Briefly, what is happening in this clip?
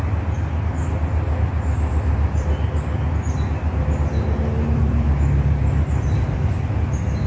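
Outdoor ambience: a steady low rumble with scattered faint, short bird chirps throughout.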